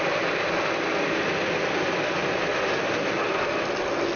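Water spray hitting bare, unpainted corrugated metal roofing sheet, giving a steady, dense rushing noise that starts abruptly. This is a simulation of rain on an uninsulated metal roof.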